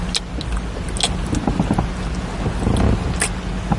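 Kissing on a neck: a few short wet lip smacks over the steady low hum inside a car cabin.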